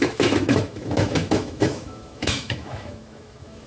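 Stainless-steel pressure cooker lid being twisted shut into its lock: a quick, irregular run of metal clicks and scrapes, fading out about two and a half seconds in.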